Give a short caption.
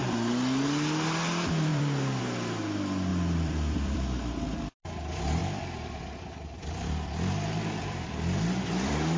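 Engines of off-road 4x4 vehicles revving hard, the pitch rising, holding and falling again and again as they drive through mud. Three abrupt cuts split the sound into four stretches.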